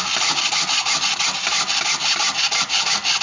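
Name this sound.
jeweler's saw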